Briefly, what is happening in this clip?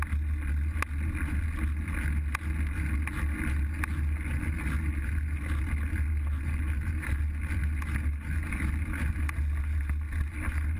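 Steady loud rumble of wind buffeting a bike-mounted camera's microphone, mixed with the fat front tyre rolling over a dirt trail, with small jolts and rattles from the bumps.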